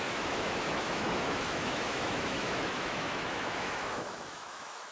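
Wind rushing over an action camera's microphone as a snowkiter skis along, a loud, even rush that eases off and turns duller about four seconds in.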